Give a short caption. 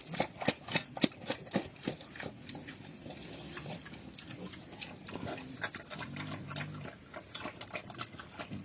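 A Kandorl sow eating feed from a trough, a fast, continuous run of wet chewing and smacking clicks.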